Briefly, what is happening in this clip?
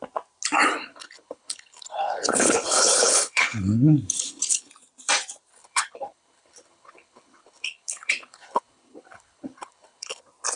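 A person eating hand-torn dough soup close to the microphone: wet chewing and lip smacks.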